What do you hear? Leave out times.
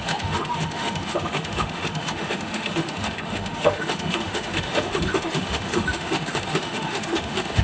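Straight-stitch treadle sewing machine running fast and steadily, a rapid even clatter of the needle bar and mechanism as it stitches free-motion embroidery through hooped sheer fabric.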